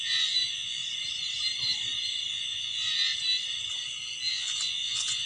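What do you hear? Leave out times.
A steady night chorus of insects, a continuous high shrill trilling.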